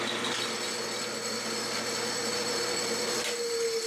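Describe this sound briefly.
Metal lathe running while a parting-type tool cuts a groove into a turning metal disc, a steady machine whine over cutting noise.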